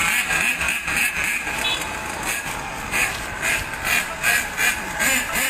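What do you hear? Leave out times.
Remote-control racing car's motor whining as the car speeds along the road, rising and falling in pitch several times.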